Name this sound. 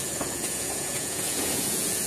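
paper machine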